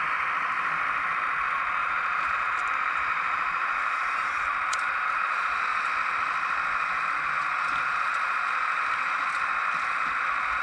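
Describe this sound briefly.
RC Kubota mini excavator's electric hydraulic pump running steadily with a hissing whir while the model digs.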